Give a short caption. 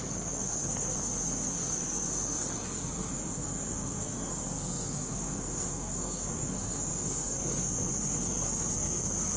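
A steady, high-pitched insect drone over low background noise.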